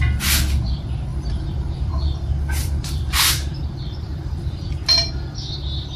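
Tools and metal parts clinking a few times, the sharpest clink about four and a half seconds in with a brief ring, plus two short hissing bursts, over a steady low hum.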